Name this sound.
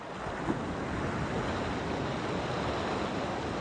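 ocean waves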